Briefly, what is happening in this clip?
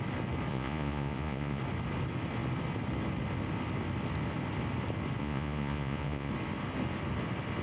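Honda CG 125's single-cylinder four-stroke engine running steadily at cruising speed, mixed with wind noise on the microphone.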